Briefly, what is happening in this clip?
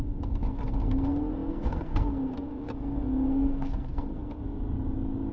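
BMW 1 Series (E87) engine launched hard from a standstill, heard from inside the cabin.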